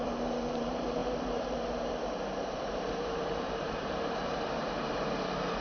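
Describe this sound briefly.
Claas Jaguar 980 forage harvester chopping maize for silage, with the tractor running alongside: a loud, steady whirring machine noise with a few faint humming tones.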